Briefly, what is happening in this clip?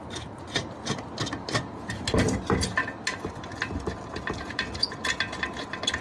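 Hand tools working on a Weber Q grill's cast-aluminium lid: pliers and a screwdriver loosening the lid's hinge pin and bolts. Irregular metallic clicks, ticks and scrapes, with a few louder knocks.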